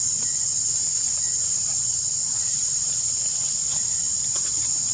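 Insects droning in one steady, unbroken high-pitched buzz.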